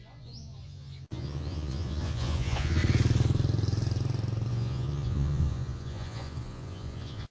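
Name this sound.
motorcycle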